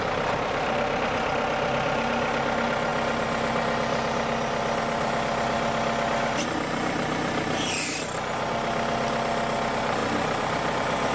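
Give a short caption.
A 1998 John Deere 6410L tractor's four-cylinder diesel engine runs steadily.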